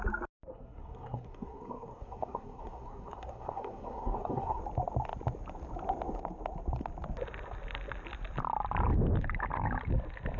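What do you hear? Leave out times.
Muffled underwater sound through a camera's waterproof housing: water sloshing and gurgling with small bubbling crackles.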